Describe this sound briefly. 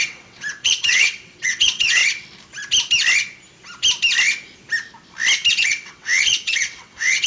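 Chinese bamboo partridge calling.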